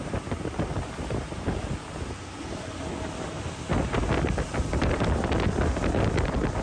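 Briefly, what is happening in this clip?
Wind buffeting the microphone on a moving boat, loud and gusty.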